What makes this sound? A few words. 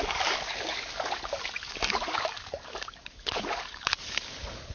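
water splashing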